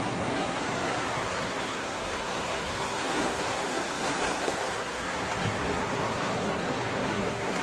Small beach, Sound of the waves, Rode NT4+Zoom H4n
11 July 2012, ~09:00